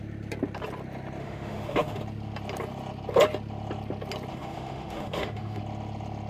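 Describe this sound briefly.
Kubota KX121-3 mini excavator's diesel engine idling steadily. Irregular sharp clicks and crunches sound over it.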